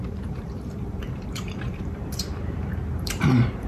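Wet, close-up chewing and biting of cooked lobster meat, with small smacking clicks and one short, louder mouth sound about three and a half seconds in.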